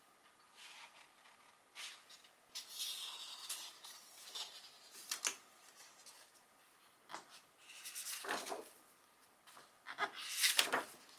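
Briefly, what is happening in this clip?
Pages of a hardcover dummy photobook being turned by hand one after another. Each turn makes a papery swish or rustle.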